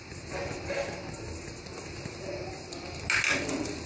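A metal spoon knocking twice in quick succession against a stainless steel bowl as flour is added to a stuffing mixture, with quiet handling sounds around it.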